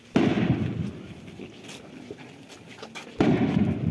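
Two firework bangs about three seconds apart, one just after the start and one near the end, each trailing off in a short rolling echo.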